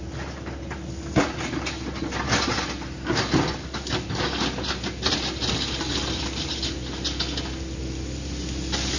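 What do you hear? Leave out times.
Caterpillar 308 mini excavator's diesel engine running steadily as the machine swings and works its bucket, with a dozen or so sharp knocks and cracks of wood and brush scattered through.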